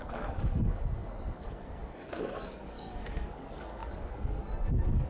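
Wind rumbling on the microphone over the rush of creek water, with two stronger gusts, about half a second in and about four and a half seconds in.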